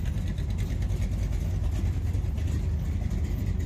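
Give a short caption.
A Chevrolet Chevelle's V8 engine idling loudly with a deep exhaust rumble as the car rolls slowly past.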